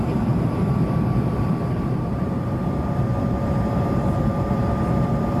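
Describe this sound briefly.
Steady cabin noise of a Bombardier CS100 airliner on approach: a loud, even rush of airflow and engine noise from its Pratt & Whitney PW1500G geared turbofans.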